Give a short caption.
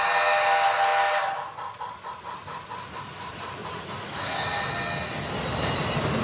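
HO-scale model train running on the layout.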